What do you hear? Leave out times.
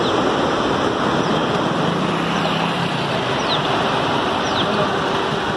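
Steady rushing noise of spray and water from the dam's released water falling like rain.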